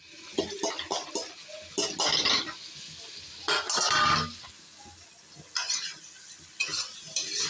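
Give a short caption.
A metal spatula stirring and scraping a masala of onions, tomatoes and capsicum frying in a kadai, in many short irregular strokes over a steady sizzle.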